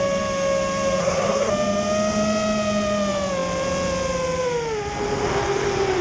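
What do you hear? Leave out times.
Electric motors and propellers of a 6-inch FPV racing quadcopter (XNova 2206 2000 kV motors, HQ 6x3x3 props), heard from the camera on the drone: a steady whine whose pitch rises and falls with throttle.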